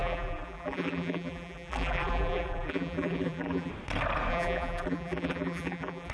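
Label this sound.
firework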